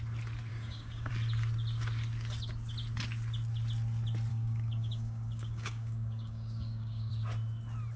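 Small birds calling in short, quick bursts of high chirps, with a few slurred notes near the end. Under them runs a steady low hum that cuts out shortly before the end, with the odd footstep.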